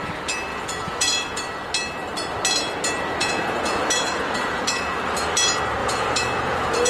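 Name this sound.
steam locomotive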